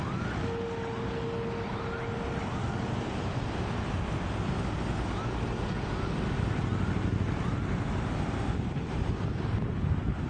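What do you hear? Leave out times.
Convoy of cars and pickup trucks passing close by on a highway.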